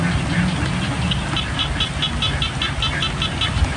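Steady rain with a low rumble underneath. From about a second in, a rapid run of short high chirps, about five a second, stops near the end.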